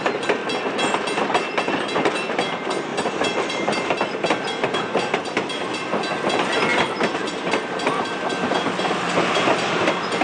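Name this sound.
train cars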